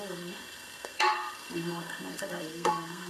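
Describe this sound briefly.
Wooden spatula stirring meat and onions in an aluminium pot, scraping and knocking against the metal.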